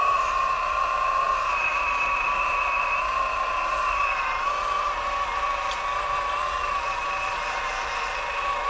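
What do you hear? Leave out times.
Radio-controlled scale Komatsu excavator's electric drive whining steadily as it digs and swings, the pitch wavering and dipping briefly under load.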